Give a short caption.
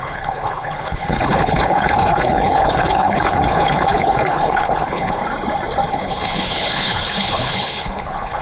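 Scuba diver breathing through a regulator underwater.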